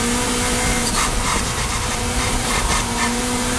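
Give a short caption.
Turbocharged Honda K20 four-cylinder race engine heard from inside the cabin.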